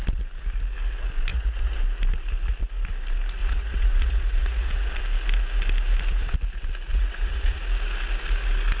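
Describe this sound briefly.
Heavy wind buffeting on the camera microphone and the rushing scrape of a drift trike's wheels on asphalt during a fast downhill run.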